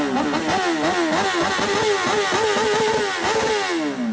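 Honda sportbike engine revved in quick throttle blips, about three a second, then the revs fall away toward idle near the end.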